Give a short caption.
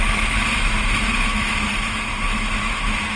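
A BMW Z4 Coupé driving at road speed: steady wind rush on a microphone mounted outside the car, with tyre and engine noise underneath.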